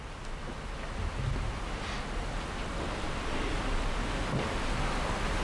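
A loud, steady rushing noise, like wind on a microphone, growing louder.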